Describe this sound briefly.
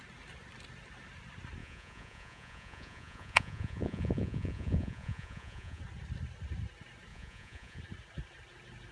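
Car engine idling with a steady low hum, heard from inside the cabin.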